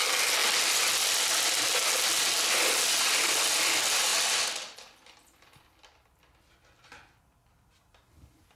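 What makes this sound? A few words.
marbles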